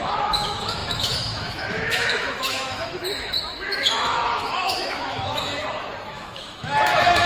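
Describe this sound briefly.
A basketball dribbled on a hardwood gym floor in live play, repeated thuds echoing in a large gym, under the shouts and talk of players, coaches and spectators.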